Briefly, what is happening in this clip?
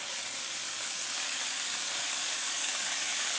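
Ground beef sizzling as it browns in a stainless skillet over a gas burner, with a spatula clicking and scraping against the pan a few times.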